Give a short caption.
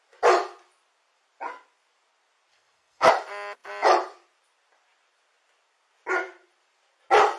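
A dog barking repeatedly, about nine loud barks at irregular intervals.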